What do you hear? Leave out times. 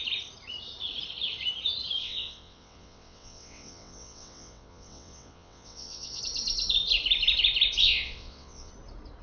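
A bird singing.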